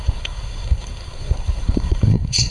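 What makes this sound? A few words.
lovebird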